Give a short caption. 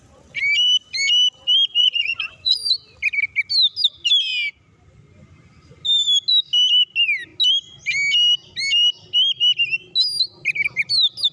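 An Oriental magpie-robin sings in bursts of rapid, varied whistles and chattering notes separated by short pauses.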